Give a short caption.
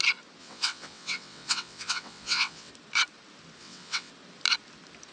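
Chopsticks clinking and scraping against a metal frying pan while rice is stir-fried over a wood fire.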